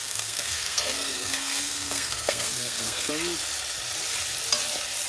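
Tomato, garlic, onion, scallion and seasonings sizzling in hot oil in a pot: a steady hiss with scattered small crackles.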